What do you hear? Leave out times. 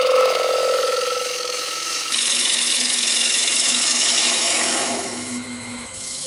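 Laguna wood lathe spinning a pine disc while a turning gouge shears across its face, a steady hum with a cutting hiss that changes abruptly several times.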